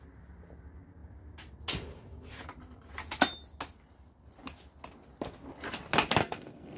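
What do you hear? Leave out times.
A door being handled.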